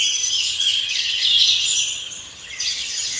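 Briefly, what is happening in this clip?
A dense chorus of many short, high chirping calls, overlapping without a break.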